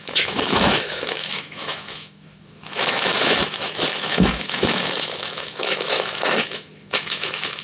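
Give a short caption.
Clear plastic polybag around a folded garment crinkling and rustling as it is handled, with several sharper crackles.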